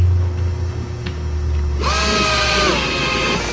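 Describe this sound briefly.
Cordless drill spinning a nut down a bolt through a PVC end cap.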